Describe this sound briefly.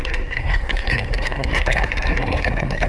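Wind buffeting the microphone and water rushing past a Hobie Cat 16 catamaran under sail: a loud, steady, deep rumble with many small knocks and slaps throughout.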